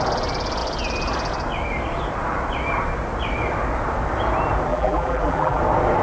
Glorieta, NM, so called USA - GLORIETA july continues
chinqi is really enjoying these fresh july sounds...